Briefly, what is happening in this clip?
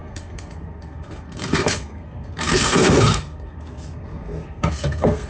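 Unboxing handling noise: cardboard box flaps and clear plastic packing pieces being pulled out and rustled, with small clattering knocks.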